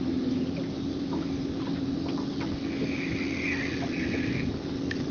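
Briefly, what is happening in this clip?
Steady electric hum of a Minn Kota Terrova bow trolling motor holding the boat in place on SpotLock, with a few sharp clicks.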